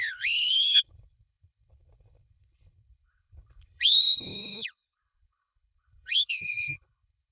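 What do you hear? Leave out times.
Shepherd's whistle giving commands to a working sheepdog: six short whistles, three held on one high steady note, one swooping down and back up, and two quick rising flicks. Wind rumbles on the microphone before the first whistle.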